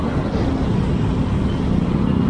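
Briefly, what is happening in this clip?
Motorcycle engine running and road noise heard from on board while riding in traffic, with the engine note rising and falling.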